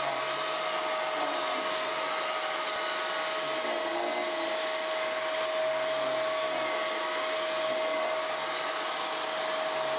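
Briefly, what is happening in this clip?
Vacuum cleaner running steadily, with a strong even whine over the rush of air, as its upholstery nozzle is drawn over a cat's fur. Faint wavering in the higher airflow noise comes and goes as the nozzle moves.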